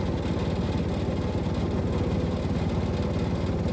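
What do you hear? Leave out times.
Lumag HC10 wood chipper's engine running steadily.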